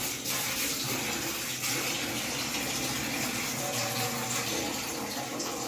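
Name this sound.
running water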